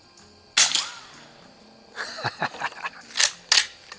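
Savage Model 29A pump-action .22 rifle firing one low-velocity 'quiet' .22 round about a second in: a single sharp crack. Then a run of clicks and two sharp clacks near the end as the pump action is worked.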